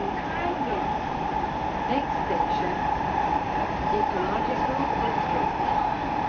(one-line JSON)
{"title": "Zuoying District, Kaohsiung - inside the Trains", "date": "2012-02-25 17:17:00", "description": "from Kaohsiung Arena Station to Ecological District Station, Sony ECM-MS907, Sony Hi-MD MZ-RH1", "latitude": "22.67", "longitude": "120.30", "altitude": "13", "timezone": "Asia/Taipei"}